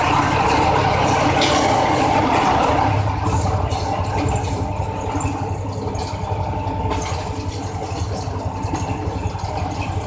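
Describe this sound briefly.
Diesel-electric locomotive running, heard from inside its cab: a steady low engine hum under the rumble and clatter of the wheels on the rails, with scattered sharp clicks. It is loud and echoing while the train is in the tunnel.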